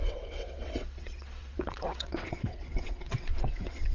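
Creamy soup drunk straight from a large glass bowl: gulping at the start, then a scatter of wet mouth clicks and swallows.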